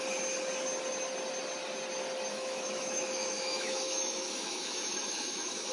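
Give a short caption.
Hoover SmartWash carpet cleaner's motor running steadily as it is pushed over carpet.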